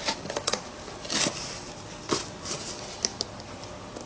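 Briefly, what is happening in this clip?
Hands handling paper and tape close to the microphone: short rustles, crinkles and scattered sharp clicks and taps as pieces are peeled, snipped and pressed down.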